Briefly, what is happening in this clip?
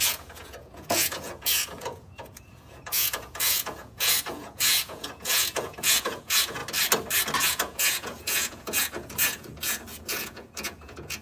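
Hand ratchet wrench clicking in quick runs with short pauses as bolts are turned inside a car door shell.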